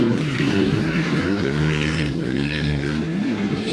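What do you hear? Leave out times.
Motocross dirt bike engines revving, their pitch rising and falling continuously as the bikes ride the track.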